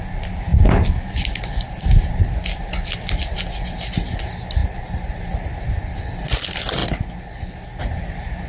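Scissors snipping open a black foil blind-bag pouch, with faint crinkling of the foil and scattered sharp clicks; a louder rustle of the foil comes about two-thirds of the way through.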